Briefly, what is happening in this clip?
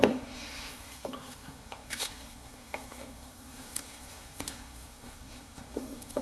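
Metal hand tools and motorcycle engine parts clinking and knocking in an irregular run, some strikes ringing briefly; busiest in the first two-thirds.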